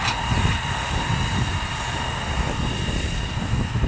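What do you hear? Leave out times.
Deutz Agrotrac 610 tractor's engine running steadily under load while pulling a 32-disc harrow through stubble, with a steady high whine over a low rumble.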